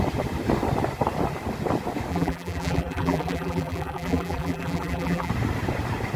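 A passenger train running along the track, heard from outside an open coach window. The wheels rumble steadily on the rails with irregular clattering and knocks.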